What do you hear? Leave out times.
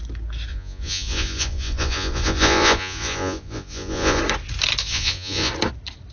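A sheet of origami paper being folded by hand.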